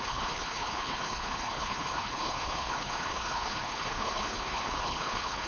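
Electric heat gun blowing steadily, a constant rush of air with a droning tone in it, heating a steel calculator shaft assembly to free a stuck taper pin.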